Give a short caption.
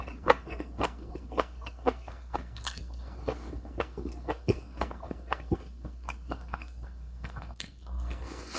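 Close-miked crunchy chewing of crisp seasoned vegetables (namul such as balloon flower root and mung bean sprouts).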